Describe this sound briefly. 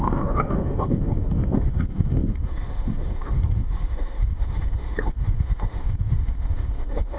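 River water rushing against a camera held in the current, a steady low rumble.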